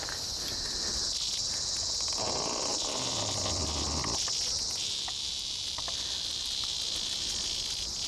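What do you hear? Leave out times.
Cicadas buzzing: a continuous high-pitched drone that swells and fades a little.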